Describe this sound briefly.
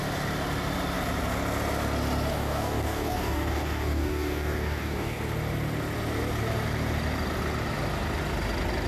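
Engines of several vintage farm tractors running slowly as they drive past one after another. There is a steady low engine note with no pauses.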